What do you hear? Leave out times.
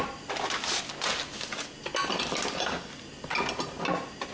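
Irregular knocks, clinks and plastic rustling from kitchen handling: a metal tortilla press being worked and a raw corn masa tortilla handled on its plastic sheet.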